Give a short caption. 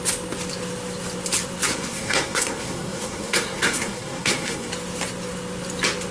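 A deck of tarot cards being shuffled by hand, giving a string of irregular sharp card snaps.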